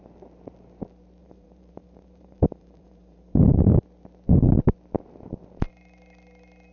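Old film soundtrack running out at the end of the reel: scattered crackles and pops, then two short loud rumbling thumps about three and a half and four and a half seconds in, a sharp click, and a steady hum from about six seconds in.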